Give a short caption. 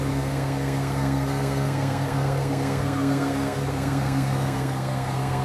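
Tour boat's engine running at a steady pace, a constant low drone with water noise over it.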